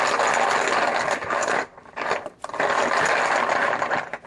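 A handful of poker chips clattering as a hand stirs and shakes them inside a bag to draw one, in two long spells with a short break about one and a half seconds in.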